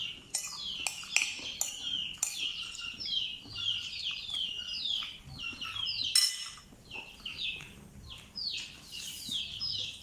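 Birds chirping continuously, a quick run of short falling chirps, with a few sharp clinks of a metal spoon against a ceramic plate in the first few seconds.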